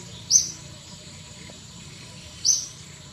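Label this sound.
bird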